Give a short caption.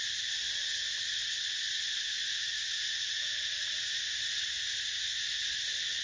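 Steady, high-pitched insect chorus, an unbroken drone of cicadas or crickets, with a few faint short calls underneath.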